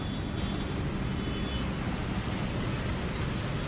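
Steady low rumble of outdoor street and traffic noise, with a few faint high chirps in the first couple of seconds.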